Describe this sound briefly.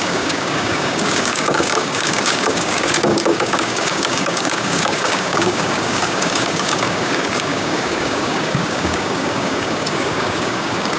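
River water rushing steadily through and around a metal gold sluice box.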